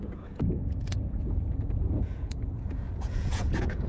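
Steady low rumble on a small open fishing boat, with scattered clicks and knocks from fishing gear and a bucket being handled on the deck, more of them in the second half.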